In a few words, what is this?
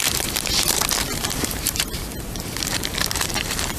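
plastic bag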